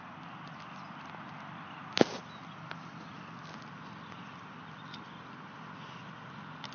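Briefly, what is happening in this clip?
Alaskan malamute chewing a rabbit carcass: a few sharp cracks of crunching bone.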